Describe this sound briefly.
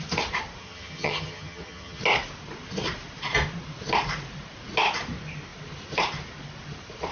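Kitchen knife chopping on a cutting board, dicing salad ingredients into small cubes: irregular single strikes.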